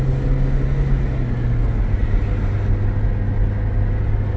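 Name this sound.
car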